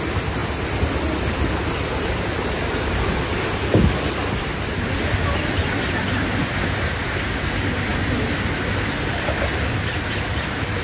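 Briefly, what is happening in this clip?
Steady outdoor background noise, an even hiss.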